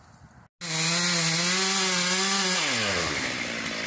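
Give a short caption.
Gas chainsaw running at high revs while cutting into a tree trunk near its base. Its pitch falls and rises again several times.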